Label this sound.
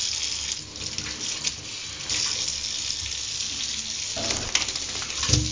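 shower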